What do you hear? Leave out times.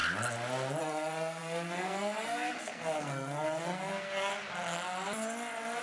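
An AE86 Trueno's naturally aspirated 20-valve 4A-GE four-cylinder revving hard and dropping back, over and over, as the car drifts, with tyres squealing on the damp road.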